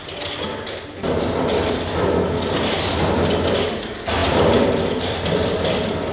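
Wooden drumsticks on a reconstructed Leonardo da Vinci mechanical drum beating a skin drum head in rapid strikes, with the wooden pegged cylinder and gearing clattering as the machine is worked by hand. The beating gets louder about a second in and again past the middle.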